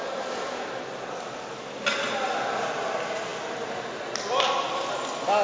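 Background chatter of voices echoing in a large sports hall, with one sharp knock about one and a half seconds in and a voice calling out more clearly near the end.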